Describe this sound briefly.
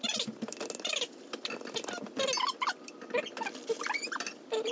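Fresh ginger root scraped across a metal hand grater, in short, irregular scratchy strokes.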